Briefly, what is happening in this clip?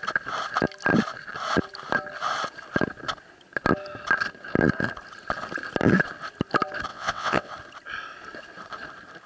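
Irregular knocks, scrapes and gurgling water from a diver's gear rubbing and bumping against an underwater camera housing, over a faint steady high whine.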